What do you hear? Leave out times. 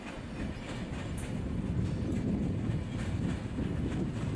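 SBB passenger coaches rolling past, wheels rumbling on the rails with repeated clicks and clacks over the rail joints and points.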